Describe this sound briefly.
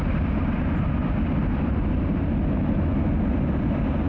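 Airbus A330-243's Rolls-Royce Trent 700 turbofan engines at takeoff thrust during the takeoff roll.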